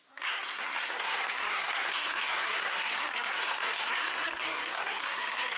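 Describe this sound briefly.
Audience applauding.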